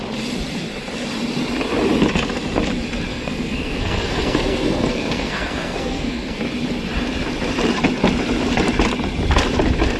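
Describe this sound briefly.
Mountain bike rattling down a rough trail: a steady clatter of the bike and its tyres over rocks and roots, with scattered sharp knocks.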